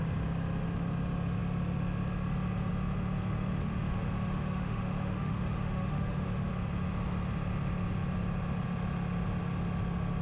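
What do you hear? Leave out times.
Ducati Streetfighter V2's 955 cc L-twin engine running steadily under way, its pitch drifting only slightly up and down, with no sharp revs or pauses.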